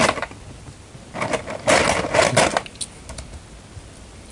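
Light clicking and rattling of small plastic miniatures and their packaging being handled, in short clusters: a brief one at the start and a longer one around two seconds in, with a few faint ticks after.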